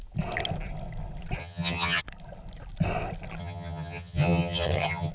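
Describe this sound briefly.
Underwater water noise heard through a camera housing, muffled and low. Irregular knocks and clicks come from a freediver swimming and hauling a spearfishing float line.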